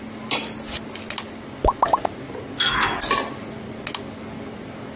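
Spoon clinking and tapping against the kadhai and a salt container as salt is added to mashed potato stuffing: a scattering of sharp clicks and clinks, with a short scraping rustle about three seconds in.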